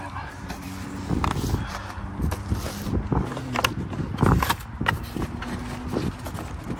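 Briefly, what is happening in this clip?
Clicks and knocks from assembling a foam RC model warbird: metal wing spar tubes and foam wing and fuselage parts being handled and fitted together.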